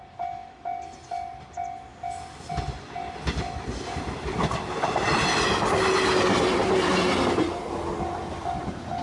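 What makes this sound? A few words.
level crossing bell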